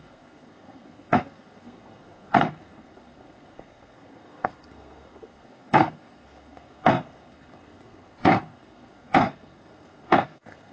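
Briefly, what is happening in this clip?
Meat cleaver chopping raw fish on a round wooden chopping block.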